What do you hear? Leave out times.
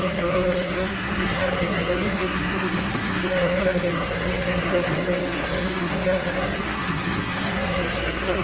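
Volvo EW130 wheeled excavator's diesel engine running steadily while the machine digs and loads.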